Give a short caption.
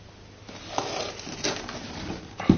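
Cardboard box being handled and turned over in the hands: irregular scraping and rubbing with a few knocks.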